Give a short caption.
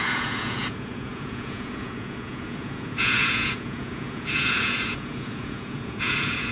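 Airbrush spraying semi-matt clear coat in a run of on-off bursts of hiss.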